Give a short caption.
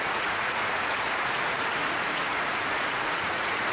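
Large concert-hall audience applauding steadily, a dense, even clapping that carries on without letting up.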